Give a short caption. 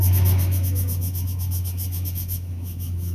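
Pencil shading on paper, quick repeated scratching strokes.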